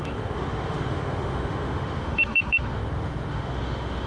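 Three short, high-pitched beeps in quick succession a little over two seconds in, over a steady low background rumble.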